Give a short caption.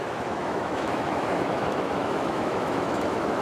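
Fast-flowing river current rushing and churning.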